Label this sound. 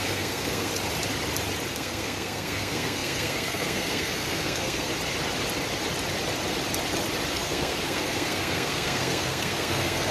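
rain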